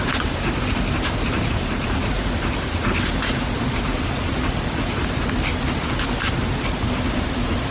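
Pen writing on a thin Bible page, faint, with a few soft ticks of the pen tip against the paper.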